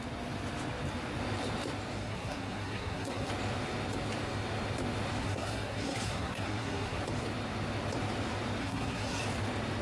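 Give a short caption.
Kitchen knife scraping and tapping on a cutting board while raw stingray wing is skinned and sliced, giving scattered sharp clicks and knocks. Under it runs a steady low hum.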